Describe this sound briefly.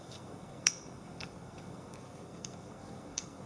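Light clicks and taps of brass wax-seal stamp heads being set down on a wooden tabletop as the stamps are stood upright and handled.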